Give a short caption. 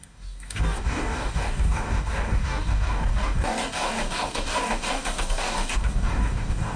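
Opel Zafira engine cold-starting at −11 °C.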